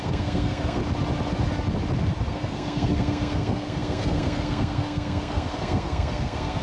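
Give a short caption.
An express train's LHB passenger coach running at high speed, heard from an open door: steady rushing wind and wheel-on-rail noise, with a steady hum underneath that drops out briefly a few times.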